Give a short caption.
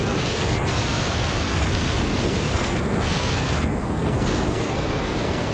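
Snowmobile engine running steadily at trail speed, mixed with heavy wind rushing over the microphone.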